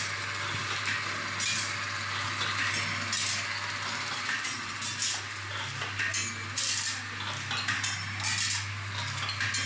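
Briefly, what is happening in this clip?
Automatic counting and packing machine running: its vibratory bowl feeder hums steadily while small hard pieces rattle and clink in the stainless steel bowl. Regular sharp clacks come from the machine throughout.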